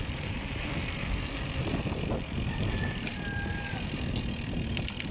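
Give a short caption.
Loud, steady wind rushing over an action camera's microphone while a mountain bike rolls along a paved road, with tyre rumble underneath.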